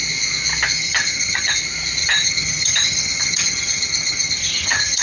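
Steel spoon clinking and scraping against a small glass bowl while stirring wheat flour and water into a dough, a dozen or so irregular clinks with two sharper knocks. Underneath runs a steady high-pitched drone.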